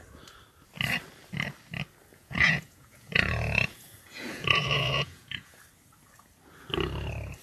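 Pig grunting: a run of short grunts every second or so, with a few longer drawn-out ones.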